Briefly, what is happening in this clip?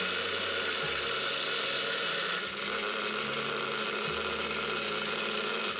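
Small electric blender's motor switched on and running steadily, chopping whole chillies, shallots, garlic and candlenuts in its cup into a coarse spice paste.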